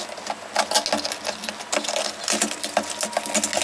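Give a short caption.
A cardboard toy box being cut open with scissors and its cardboard insert and plastic toy handled: a steady run of small clicks, snips, rustles and rattles.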